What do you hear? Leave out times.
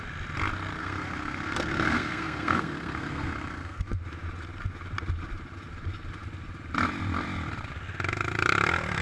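Sport ATV engine running hard, its pitch repeatedly rising and falling as it revs up and backs off, with rattling and knocks from the quad bouncing over rough dirt, heard from on board the machine.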